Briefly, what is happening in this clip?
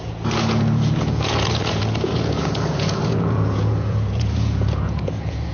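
Hands working potting soil around a plant's root ball in a plastic tote.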